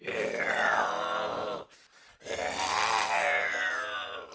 Sound effects > Human sounds and actions
Loud Zombie 3
Decided to do some more zombie sounds! Just remember to give me a credit and all is good.
horror, monster, zombie, undead